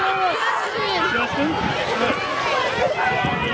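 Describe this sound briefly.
A crowd of children and adults talking and calling over one another, with children crying among them, and wind rumbling on the microphone.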